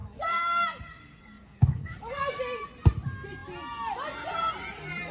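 Women's voices shouting and calling out across a football pitch during a goalmouth attack, with two sharp thuds about one and a half and two and a half seconds in.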